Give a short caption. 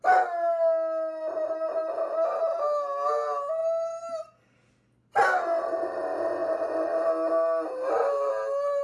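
A Doberman howling in five long, wavering howls with short breaks between them.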